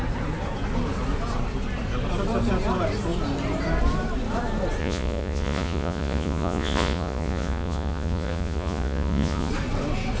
Maribor, Vodnikov Trg, market - cafe ambience
small cafe at the edge of the market, guests talking and busy market sounds
(SD702, DPA4060)
Maribor, Slovenia, 1 August 2012, ~11:00